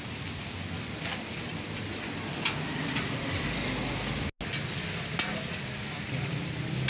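Chicken pieces and buns sizzling steadily on a flat steel griddle, with a few sharp clicks. The sound cuts out for an instant just past halfway.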